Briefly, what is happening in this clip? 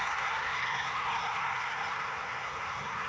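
HO scale model freight train running past.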